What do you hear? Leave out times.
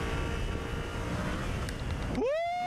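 Yamaha MT-07 parallel-twin on its stock exhaust accelerating hard, its revs climbing, dropping back and climbing again.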